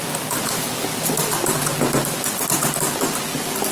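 Light, irregular finger taps and clicks, a few each second and busiest in the middle, as of typing on a keyboard.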